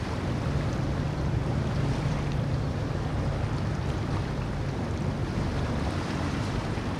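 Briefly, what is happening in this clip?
Low, steady hum of a passing yacht's engines over the hiss of wind and lapping water.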